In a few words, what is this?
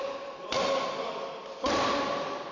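punching mitts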